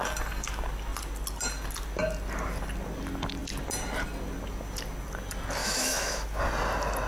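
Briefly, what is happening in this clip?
Close-miked slurping and chewing of noodles in spicy broth: a dense run of wet clicks and smacks.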